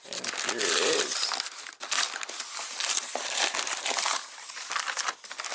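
Brown protective wrapping paper crinkling and rustling as it is pulled back from around a rifle in its box, loud in uneven surges with many small crackles.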